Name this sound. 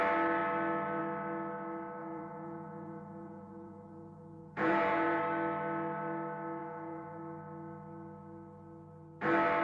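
bell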